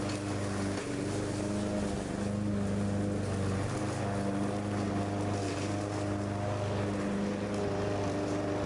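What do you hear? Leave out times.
Troy-Bilt TB360 walk-behind lawn mower engine running steadily under load while bagging leaves and clippings.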